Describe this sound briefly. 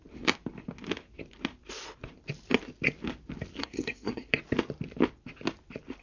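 Close-miked chewing of a chocolate-coated choco pie.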